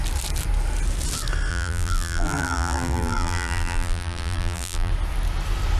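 Crows cawing, a short run of several caws about one and a half seconds in, over a steady low rumble with a few clicks.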